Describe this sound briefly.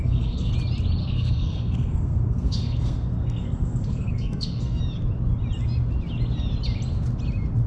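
Small backyard birds chirping and calling over and over, some calls in quick little trills, over a steady low background rumble.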